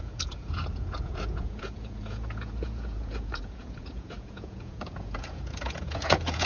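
Close-up chewing of a bone-in chicken wing: faint wet mouth sounds with scattered small crunches and clicks, and a sharper click near the end.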